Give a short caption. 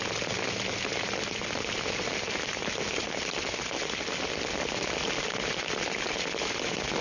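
Steady rain falling on a surface: an even, unbroken patter thick with the ticks of single drops.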